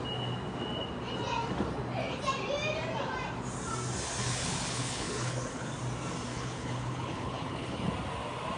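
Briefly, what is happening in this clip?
Sydney Trains A set (Waratah) electric train at the platform with voices of boarding passengers.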